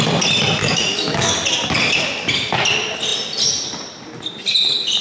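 Balls bouncing irregularly on a hard gym floor, mixed with the short high squeaks of sports shoes on the court during a team ball drill.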